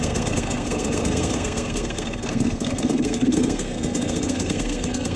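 Dirt bike engine running at low revs, with a brief rise in revs between about two and a half and three and a half seconds in.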